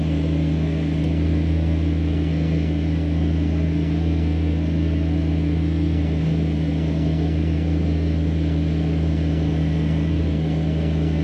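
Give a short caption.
Kubota BX23S subcompact tractor's three-cylinder diesel engine running at a steady speed, a constant low hum with no revving.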